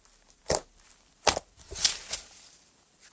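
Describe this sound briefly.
Thick white slime being pressed and folded by fingers: sharp, irregular pops as trapped air pockets burst, mixed with several longer crackling squelches.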